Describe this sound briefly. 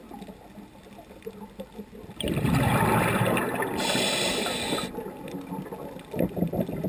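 Scuba diver breathing underwater through a regulator.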